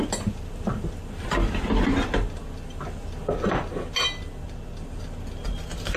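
Scattered clicks and clatters of a knife and fork on a plate as a chicken wing is set down and cut, with a knock of the air fryer's plastic basket being pushed shut and one short ringing clink of metal on the plate.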